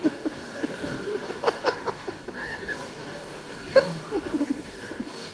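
Audience laughter: several people chuckling and laughing in short, scattered bursts.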